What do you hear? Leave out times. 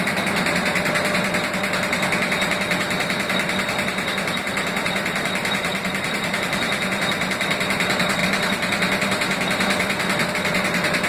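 Automatic paper bag making machine running steadily, with a dense, rapid mechanical rattle and a faint steady whine.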